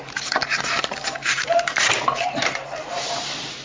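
Small hard plastic toy pieces being handled: a string of quick clicks and knocks as the house and its lid are turned over, then a brief rustle near the end.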